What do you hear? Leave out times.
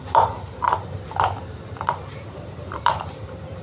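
A dry, brittle piece of white edible clay being chewed close to the microphone.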